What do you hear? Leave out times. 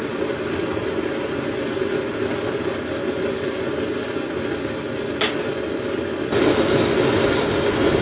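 Gas burner running steadily under a copper model-locomotive boiler in a brazing hearth.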